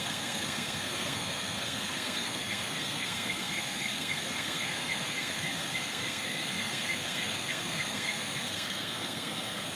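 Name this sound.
waterfall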